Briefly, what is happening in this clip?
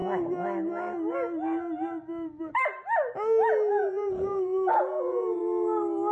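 A dog howling in long drawn-out howls, each starting a little higher and sliding slowly down in pitch, with short sharp yips and clicks over them. There are four howls.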